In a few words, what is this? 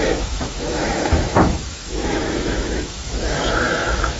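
breathing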